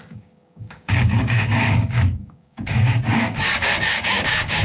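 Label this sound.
handsaw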